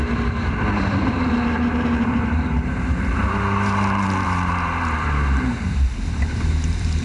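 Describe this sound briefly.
Jet ski engine running at speed with water rushing against the hull.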